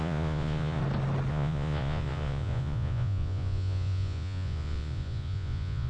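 Sport motorcycle engine running steadily on the road, under a rush of wind noise; its note falls a little about halfway through as the bike slows. A few short, sharp sounds come near the end.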